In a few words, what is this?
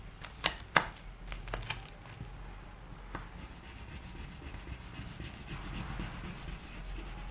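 crayon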